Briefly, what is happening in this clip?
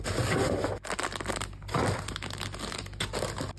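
Crinkling and rustling of clear plastic sleeves and tissue paper as small accessories are handled and packed into a box, with many light clicks.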